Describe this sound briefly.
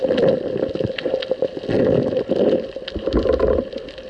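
Underwater sound heard through a camera housing: a steady crackle of sharp clicks with several louder surges of gurgling water noise, over a faint steady hum.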